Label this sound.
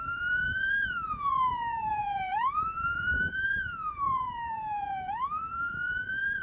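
siren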